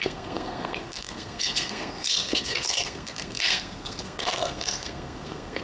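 Paper inner seal of a plastic supplement bottle being scratched and torn open with a small tool: a string of short, scratchy tearing and scraping sounds about half a second apart.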